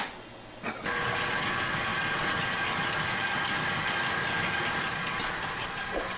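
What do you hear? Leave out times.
Bakery kitchen work: scattered knocks and clatter of metal baking trays and utensils.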